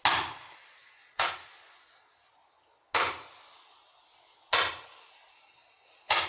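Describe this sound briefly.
A firework fizzing and crackling for a moment.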